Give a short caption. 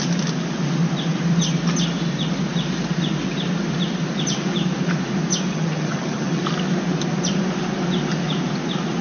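Small birds chirping now and then, short high calls scattered throughout, over a steady low hum.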